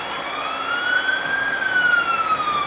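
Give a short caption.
A fire truck's siren sounding a wail.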